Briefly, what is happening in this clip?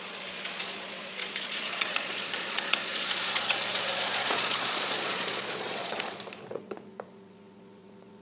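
KATO N-scale Fliegender Hamburger model railcar running on the track.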